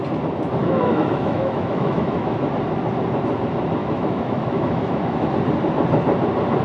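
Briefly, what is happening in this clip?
Running noise heard from inside a JR Nara Line rapid train: a steady rumble with irregular clatter of the wheels over rail joints for the first two-thirds.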